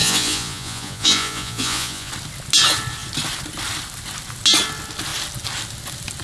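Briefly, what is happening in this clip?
Potatoes and sausage sizzling as they fry in a pan while being stirred quickly.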